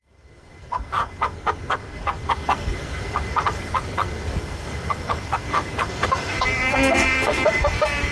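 A hen clucking in short, irregular clucks over a faint low background hum, starting about half a second in. Higher, wavering calls join in over the last couple of seconds.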